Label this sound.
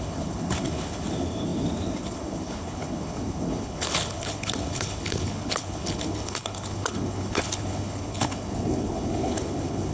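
batoning knife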